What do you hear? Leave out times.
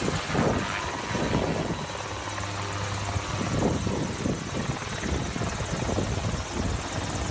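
Light helicopter flying low and close, its main rotor beating rapidly over the steady noise of its engine.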